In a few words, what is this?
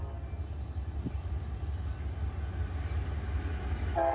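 train horn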